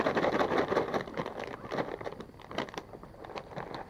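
Plastic shopping bags crinkling and rustling as hands rummage through them. The rustling is loudest in the first couple of seconds and thins out after that.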